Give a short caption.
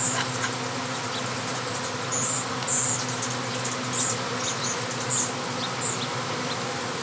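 Many honeybees flying around their disturbed colony, a steady buzzing drone, with faint scattered clicks over it.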